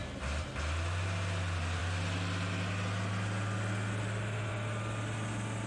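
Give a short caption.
Crawler bulldozer's diesel engine running, its revs dropping and rising a few times.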